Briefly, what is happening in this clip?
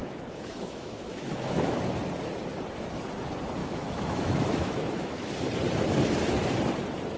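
Ocean surf breaking on a beach.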